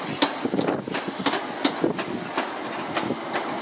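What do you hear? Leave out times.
First Great Western High Speed Train (InterCity 125) running past.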